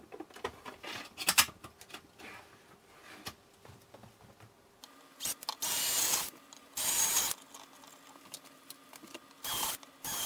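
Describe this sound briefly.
Wooden drawer boxes and cabinet parts being handled, with scattered knocks and clicks.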